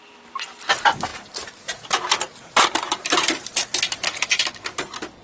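Metal tools clinking and rattling as a gloved hand rummages through an open Craftsman tool chest drawer. It is an irregular run of sharp clicks and clatters that starts about half a second in and stops suddenly near the end.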